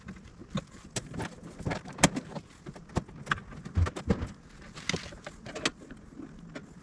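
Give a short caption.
Scattered small clicks and taps of hand tools and stripped wires being worked in a metal electrical panel as the wires are landed on breaker terminals.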